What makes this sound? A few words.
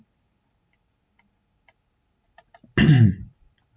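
throat clearing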